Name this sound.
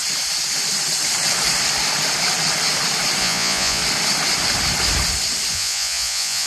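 stream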